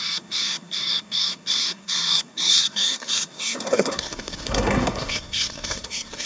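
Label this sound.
bird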